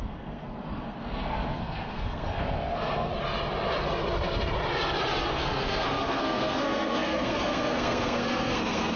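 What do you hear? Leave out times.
Airplane flying overhead: a steady engine drone that grows gradually louder, its tones slowly sliding in pitch as it passes.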